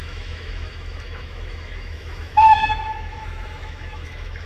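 A train's whistle gives one short toot about two and a half seconds in, its note ringing on briefly as it fades, over a steady low rumble of railway engines.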